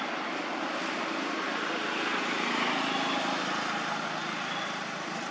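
Steady outdoor background noise with no voices or monkey calls, and a faint short high chirp about every second and a half.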